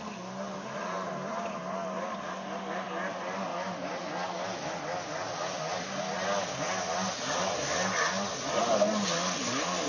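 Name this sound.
jet ski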